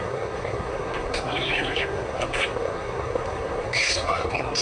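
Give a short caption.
Budgerigar mumbling and chattering: a run of quick chirps, clicks and short warbles.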